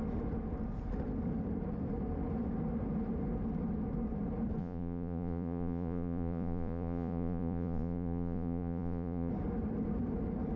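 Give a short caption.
Wind rushing over a road cyclist's camera microphone at race speed: a loud, steady roar with a few faint steady tones running through it.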